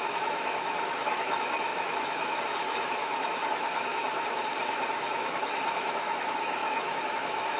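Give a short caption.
Milling machine running steadily with a drill chuck in its spindle, giving an even mechanical drone with a steady whine on top.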